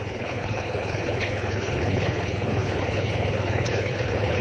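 Motorcycle engine running steadily at low speed, heard from the rider's seat, a low even hum under a constant rushing noise.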